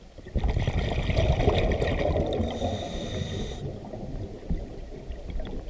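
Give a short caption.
Scuba diver's breathing heard underwater.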